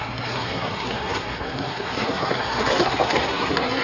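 Shallow lake water sloshing and splashing around legs wading through it, with small waves lapping; the splashing grows a little louder about three seconds in.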